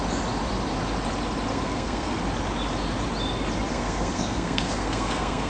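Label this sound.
outdoor ambience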